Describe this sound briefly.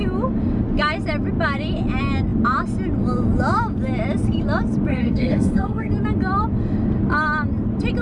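A woman singing, her voice wavering with vibrato, over the steady low rumble of a car cabin on the move.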